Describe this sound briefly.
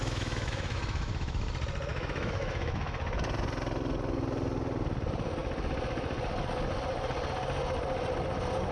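Motorcycle engine running steadily while riding along a dirt trail.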